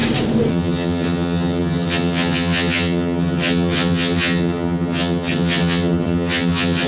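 Long-handled oven tool scraping and knocking on a pizza oven floor as the oven is cleared: runs of sharp clicks, several in quick succession, over a steady low hum.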